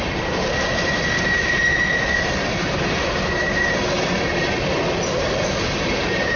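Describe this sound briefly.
Empty coal hopper cars of a freight train rolling past: a steady loud rumble of steel wheels on rail, with thin high wheel squeals that come and go.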